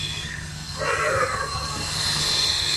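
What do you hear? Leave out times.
Experimental noise soundtrack. A steady low hum runs under fixed high ringing tones.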